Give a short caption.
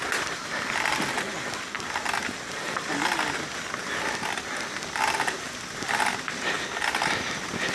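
Mountain bike climbing a steep dirt road under hard pedalling: faint, irregular creaks and crunches from the bike under strain.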